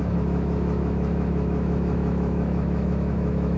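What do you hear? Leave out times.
Tata 1613 SE lorry's diesel engine running steadily at low revs.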